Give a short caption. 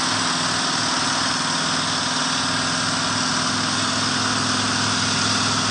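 Heavy diesel logging truck engine running steadily at a low, even pitch, growing a little louder over the stretch.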